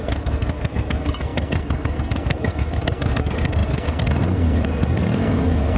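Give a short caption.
Small engine running steadily with a fast chugging beat and a low hum.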